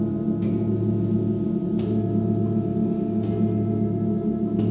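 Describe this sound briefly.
Tibetan singing bowls of seven-metal alloy, struck one after another and left ringing, their tones overlapping with a slow wavering pulse in the deepest note.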